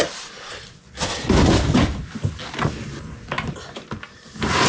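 A black hard-shell guitar case being handled on a wooden table: rustling at first, a heavy thump about a second in, then lighter knocks and a scrape as the case is tipped up and stood on end.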